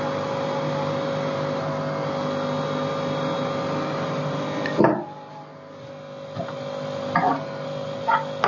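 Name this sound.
gas pump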